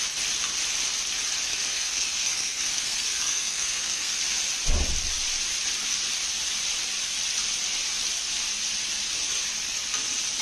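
Chicken pieces frying in hot oil on a tawa griddle, a steady sizzle while they fry toward golden brown. A single low thump about four and a half seconds in.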